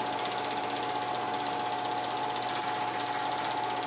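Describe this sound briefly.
Film projector running: a fast, even mechanical clatter over a steady hum.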